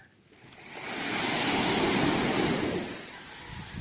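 Small wave washing up onto a sandy beach: the rush of surf swells about a second in and eases off after three seconds.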